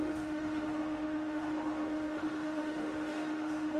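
A steady machine hum holding one pitch, like a small motor running.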